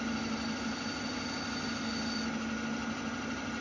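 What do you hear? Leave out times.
CNC milling machine's spindle running steadily while turning a small brass workpiece.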